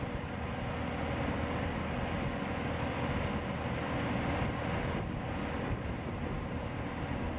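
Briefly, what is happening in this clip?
Airbus A321 jet engines running as the airliner comes in to land: a steady, loud rush with a thin whine.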